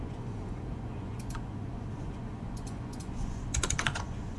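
Computer keyboard keys and mouse clicks: a few scattered clicks, then a quick run of keystrokes about four seconds in, during a copy and paste of code. A faint steady low hum lies under them.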